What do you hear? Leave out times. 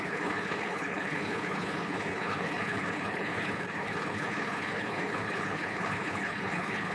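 Dump truck's engine idling steadily while the hoisted dump bed is lowered.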